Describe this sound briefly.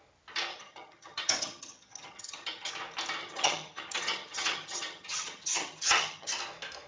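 A run of sharp metallic taps at the headstock of a stopped wood lathe, with a hand tool striking metal.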